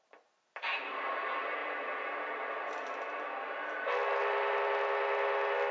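Onboard sound system of a Lionel 671 S-2 turbine model locomotive standing on the track. After about a second of near silence, a steady mechanical hum with several tones starts. About three and a half seconds in, a louder, steady whistle with several notes at once begins and holds.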